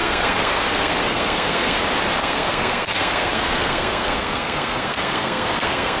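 Steady rushing hiss, with four sharp cracks in the second half as a machete cuts through scrub.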